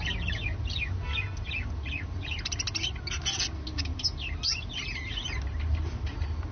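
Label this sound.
budgerigar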